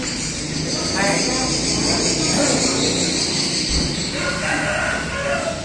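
A rooster crowing in the background over a steady high chirring of insects, with the faint clicks of carom billiard balls from a shot.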